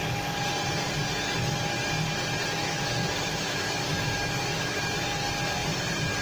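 IMA Compact S-312 automatic edgebanding machine running with its conveyor: a steady mechanical drone and rumble, with a few steady high tones held throughout.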